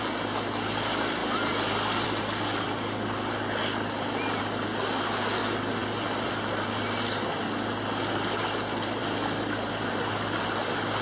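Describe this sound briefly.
Boat engine running steadily underway with an even low hum, over the wash of water along the hull and wind on the microphone.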